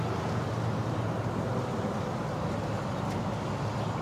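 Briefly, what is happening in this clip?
Steady city traffic noise: a constant road rumble of passing cars with no distinct single vehicle.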